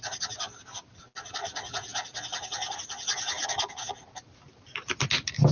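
Stampin' Blends alcohol marker nib scratching on paper in quick, short colouring strokes, faint and rapid, stopping about three and a half seconds in. A few sharp clicks follow near the end.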